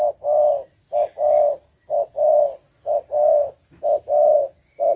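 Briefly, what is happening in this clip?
Spotted dove cooing close by.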